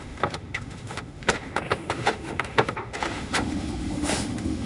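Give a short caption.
Hands kneading sticky bread dough in a bowl, with soft slaps and sharp clicks.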